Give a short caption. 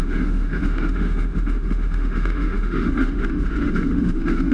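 Polaris RZR 570 side-by-side's single-cylinder engine running steadily while driving along a dirt trail, a continuous low drone whose pitch shifts a little now and then.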